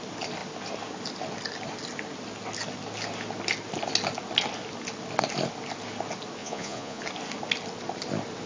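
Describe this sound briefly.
Boston terrier licking another dog's mouth: faint, irregular wet smacks and clicks of tongue and lips, many times over.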